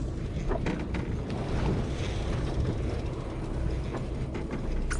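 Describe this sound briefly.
Fishing boat's engine running with a steady low drone, with a few light clicks and knocks on board.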